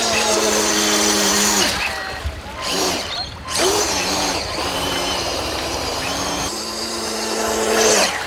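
WLtoys WL912 RC speedboat's electric motor whining at speed in several throttle bursts, each one steady and then dropping in pitch as the throttle is let off.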